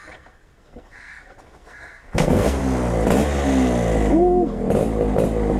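Restored Yamaha RXZ's 132 cc single-cylinder two-stroke engine starting about two and a half seconds in, then running loudly with a few rises and falls in revs.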